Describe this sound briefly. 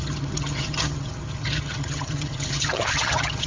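Shallow stream water sloshing and trickling around a person wading through it.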